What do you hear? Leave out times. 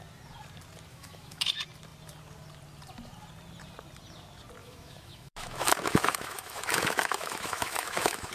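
Wet fish sliding, slapping and knocking against plastic as they are tipped from a bucket into a basin and handled, a dense clatter of small wet clicks. It comes in two spells.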